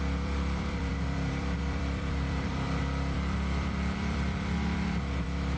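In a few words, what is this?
motorcycle engine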